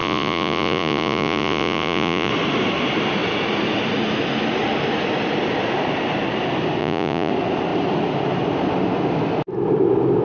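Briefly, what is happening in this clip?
CAF S8000 metro train departing: a steady warning tone.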